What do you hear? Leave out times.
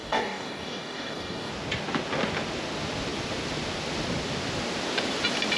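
Steel-mesh boat rack on a camper trailer clanking as it is lowered by hand with a pole.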